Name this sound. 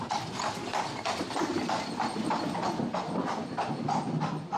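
horse hooves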